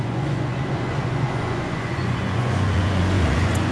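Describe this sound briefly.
Road traffic noise.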